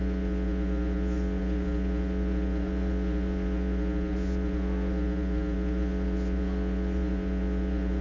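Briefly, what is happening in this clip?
Steady electrical mains hum with a ladder of overtones, unchanging throughout, with a few faint ticks underneath.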